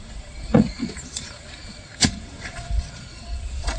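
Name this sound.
digging tool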